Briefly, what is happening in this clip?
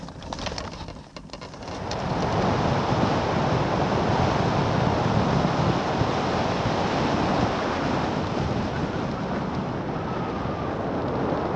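Rushing wind noise on the microphone of a camera mounted on a hang glider in flight, steady and heavy.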